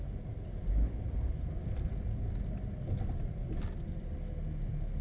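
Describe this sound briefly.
Heavy truck heard from inside the cab: continuous low engine and road rumble that swells and eases as the truck slows through a toll booth and pulls away again.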